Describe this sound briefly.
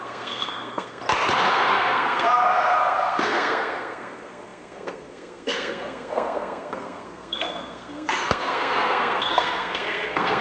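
One-wall handball rally: repeated sharp smacks of the rubber ball off players' hands, the wall and the wooden gym floor, heard in a large echoing hall with a few brief high squeaks among them.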